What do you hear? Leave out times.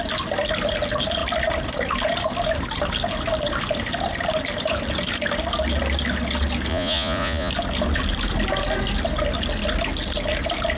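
Aquarium water trickling and bubbling steadily, with many small drips and splashes.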